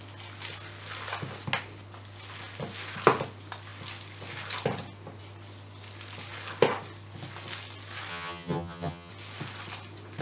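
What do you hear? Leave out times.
Gloved hands kneading and squeezing wet raw chicken mince mixed with chopped herbs and spices in a stainless steel bowl.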